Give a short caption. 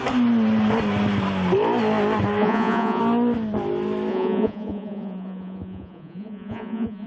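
Race car engine working hard through the slalom gates. The revs climb and fall again and again as it accelerates, brakes and shifts gear.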